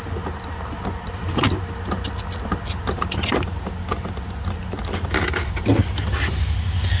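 Small plastic clicks and taps of hands pushing a load resistor's wire into a Posi-Tap wire connector and screwing its cap back on, with a few sharper clicks about one and a half, three and a half and five and a half seconds in, over a steady low hum.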